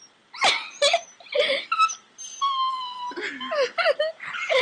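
Small dog yelping and whining as it is held up, in short sharp cries and a drawn-out squeal. These are mixed with people's playful squeals and laughter, loudest near the end.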